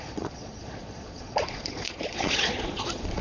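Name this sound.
fish splash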